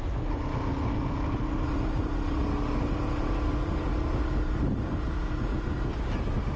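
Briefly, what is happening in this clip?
Motorcycle engine running under way, heard from the bike itself over a steady rush of wind and road noise.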